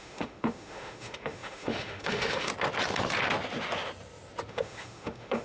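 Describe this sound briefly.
Printed vinyl wrap film being handled and smoothed onto a mini fridge's front.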